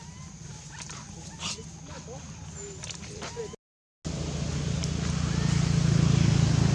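A few short, faint squeaks from macaques in the trees. About halfway through the sound drops out briefly, then a louder steady rushing noise swells toward the end.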